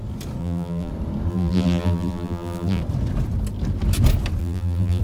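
Subaru Impreza's flat-four engine heard from inside the cabin, its revs rising and falling as the car drifts through snow. There is a brief hiss about two seconds in, and a few thumps, the loudest just after four seconds.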